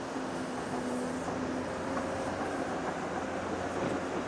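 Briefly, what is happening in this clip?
Heavy diesel machinery on an earthworks site: a Caterpillar 390D hydraulic excavator and a crawler dozer running with a steady hum.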